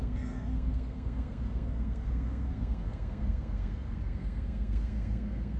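Steady low rumble of city traffic with a faint engine hum, and a brief small chirp about half a second in.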